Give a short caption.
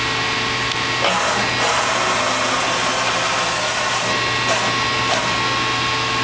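Fortune TNS-5 CNC lathe running: a steady machine hum with several constant whining tones.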